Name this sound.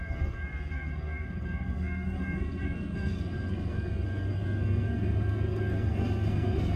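diesel locomotive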